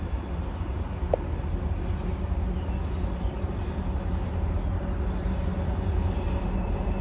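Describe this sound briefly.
Insects chirping over a steady low rumble of outdoor background noise.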